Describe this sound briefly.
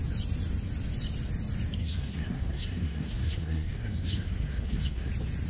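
Outdoor ambience by a rice-field swamp.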